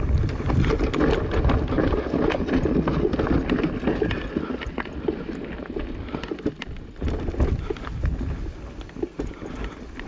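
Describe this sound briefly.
Mountain bike riding down a wet, rough trail: tyres rumbling and crunching over roots and stones, with the bike rattling and clicking throughout.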